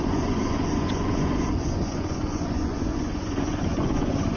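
Motorcycle engine running steadily while riding along a dirt road.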